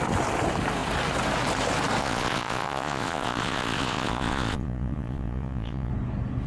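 Isuzu D-Max 1.9 turbodiesel pickup being driven: a steady low engine hum under a loud rushing noise that drops away about four and a half seconds in, leaving the hum alone. A short knock near the end.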